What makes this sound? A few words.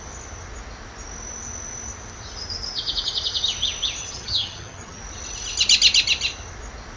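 bird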